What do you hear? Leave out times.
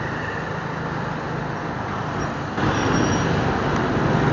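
Suzuki Smash 115's single-cylinder four-stroke engine running as the motorcycle rides along, mixed with road and traffic noise. It is steady.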